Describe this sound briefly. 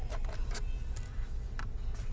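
Scattered light metallic clicks and taps as a T5 Torx screwdriver works the small screws out of a laptop's bottom cover, over a steady low hum.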